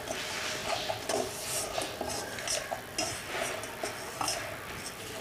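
Soft atta dough being pressed and kneaded by hand in a stainless steel bowl: faint, scattered knocks and scuffs of the metal bowl.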